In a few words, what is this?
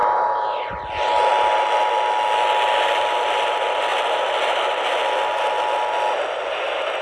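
radio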